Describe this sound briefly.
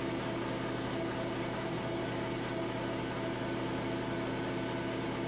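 A garage heater's blower runs with a steady hum.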